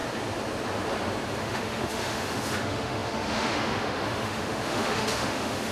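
Steady ambient noise of a car assembly hall, with a few faint taps or clinks from work on the line.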